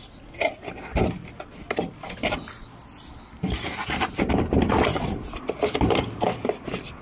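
Plastic clicks, knocks and rubbing as the plastic detergent dispenser of a front-load washing machine is handled and worked loose. A busier run of scraping and knocking fills the second half, with the sharpest knock near the end.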